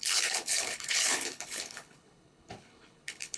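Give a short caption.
Plastic wrappers of Panini Prizm basketball cello packs being torn open and crinkled by hand, in several bursts of crackling with short pauses between.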